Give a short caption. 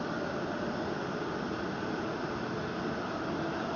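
Gwangju Metro Line 1 train running through a tunnel, heard from inside the car: a steady rumble of wheels on track under a motor whine that rises steadily in pitch as the train picks up speed.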